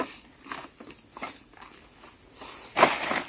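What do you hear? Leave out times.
Large dong leaves rustling and crackling in irregular bursts as they are stacked and rolled into a bundle by hand.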